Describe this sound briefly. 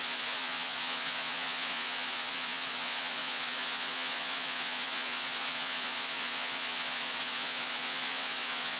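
Atlas Copco GA315 VSD FF oil-injected rotary screw air compressor running: a steady, loud rush of air noise with an even hum underneath, unchanging throughout.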